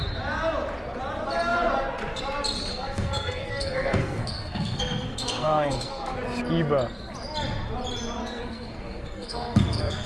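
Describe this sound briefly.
A basketball being dribbled on a hardwood gym court, sharp repeated bounces echoing in a large gym, with players and coaches calling out.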